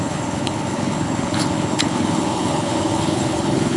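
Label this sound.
vehicle engine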